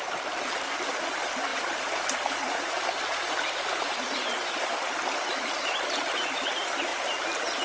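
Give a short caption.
Small taiga river running steadily over stones: an even, continuous rush of flowing water.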